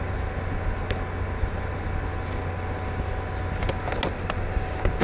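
Steady low hum and hiss of background noise, with a few sharp clicks, the loudest about four seconds in and a handful more soon after.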